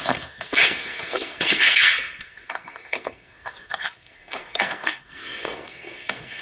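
Hands working metal parts and tools on a motorcycle: a series of irregular clicks and light knocks, with a louder scraping rustle about a half to one and a half seconds in.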